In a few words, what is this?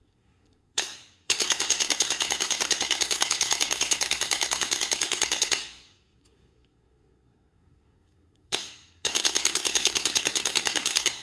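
adjusting gun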